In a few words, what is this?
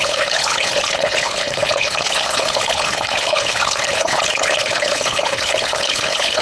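trickling water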